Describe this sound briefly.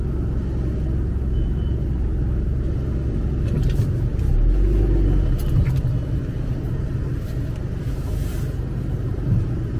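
Steady low rumble of a car heard from inside its cabin while creeping along in traffic, with a few brief thumps.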